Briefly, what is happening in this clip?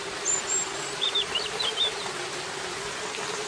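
Soft rain falling steadily.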